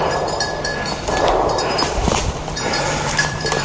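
Footsteps through dry forest undergrowth, with faint rustling and crackling of leaves and brush.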